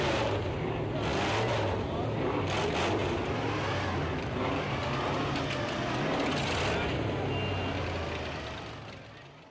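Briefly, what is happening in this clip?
A hot rod engine running, its pitch wavering up and down.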